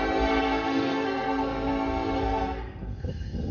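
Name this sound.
train horn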